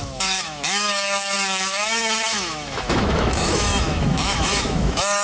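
Taylor 50cc two-stroke engine of a large-scale RC truck revving hard, its pitch dropping off and climbing again with the throttle. From about two and a half seconds in to about five, a rough, noisy rumble with no clear pitch takes over, then the high revving returns.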